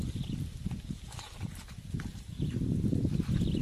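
Hands handling raw eels on a banana leaf in a woven basket: many soft, low knocks and rustles in quick clusters, a little louder in the second half.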